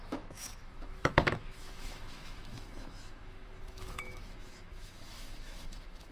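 Handfuls of diced raw potato dropped into a glass bowl, the cubes clinking and tapping against the glass. The loudest clatter comes about a second in, with lighter taps after.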